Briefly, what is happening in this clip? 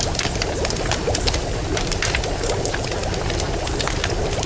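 Continuous bubbling, water-like noise with scattered sharp pops, the masking background track of a subliminal recording.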